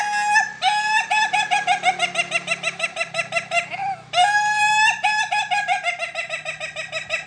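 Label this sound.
rooster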